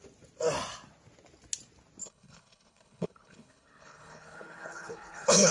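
Cattle at a feed trough, one cow lowing: a long moo at a steady pitch from about three and a half seconds in, ending in a loud rough burst near the end. A short noisy scuffle comes about half a second in.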